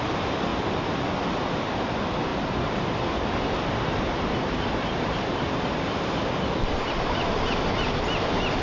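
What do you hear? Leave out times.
Ocean surf washing steadily on a beach.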